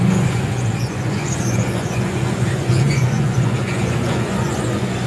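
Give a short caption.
Hot air rework gun blowing steadily onto a TV panel's T-con board to melt the solder under the scaler IC.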